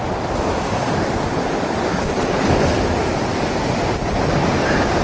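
Sea surf surging and breaking against the rocks below, a steady rushing, with wind on the microphone.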